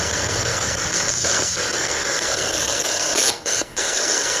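Steady hiss, the noise floor of a camera's microphone in a quiet room, with a short sharp burst about three and a half seconds in and two brief dropouts just after it.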